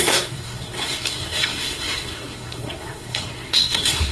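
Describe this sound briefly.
A person chewing fried chicken drumstick.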